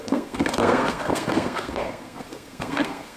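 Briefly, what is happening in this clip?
A cardboard box being cut open with a knife and its flaps pulled apart: an irregular run of scraping, crackling cardboard and sharp snaps.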